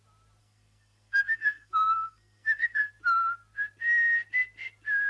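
Someone whistling a short tune: about a dozen clear notes stepping up and down, some held for about half a second, starting about a second in.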